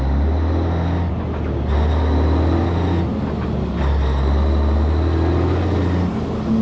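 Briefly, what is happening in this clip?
Caterpillar diesel engine of a 1984 Peterbilt 362 cabover semi truck running on the road, through straight stacks.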